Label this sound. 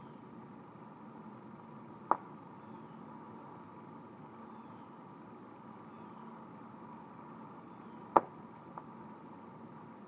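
insects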